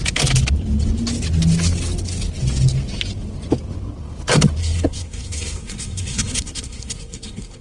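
Small clicks and rustling as items are handled and moved around a cupboard, with one sharp knock about halfway through.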